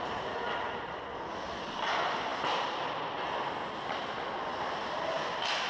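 Ice hockey play on a rink: a steady scrape and hiss of skates on the ice, with a few sharp clacks of sticks and puck.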